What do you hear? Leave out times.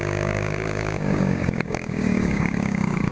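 F400-class racing kart engine running flat out, heard from a camera mounted on the kart.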